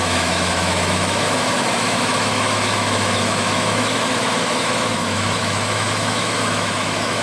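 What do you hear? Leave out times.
Valtra T191 tractor's six-cylinder diesel engine working in deep mud.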